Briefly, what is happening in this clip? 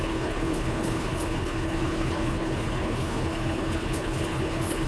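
Isuzu Cubic city bus's diesel engine idling steadily, heard from inside the passenger cabin, with a constant steady hum above the engine note.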